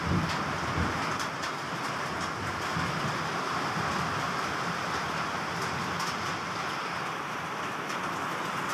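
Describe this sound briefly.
Heavy rain pouring down in a storm, a steady hiss dotted with sharp ticks of drops striking surfaces.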